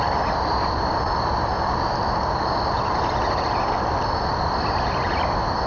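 Steady rush of running water pouring through a drainage grate underfoot.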